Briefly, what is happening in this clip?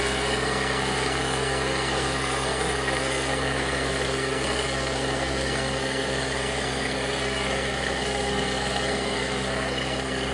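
Dvořák PB400 tractor engine running steadily as the tractor pulls a wide mounted plough through the field.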